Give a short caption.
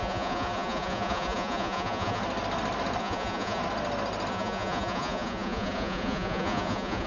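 Engine of a small tracked rice combine harvester running steadily while it unloads threshed paddy rice into sacks.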